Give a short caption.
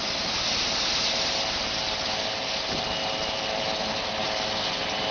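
Fox-type ultralight helicopter running with its engine and rotors turning: a steady engine note made of several pitched tones over a loud hiss of rotor wash.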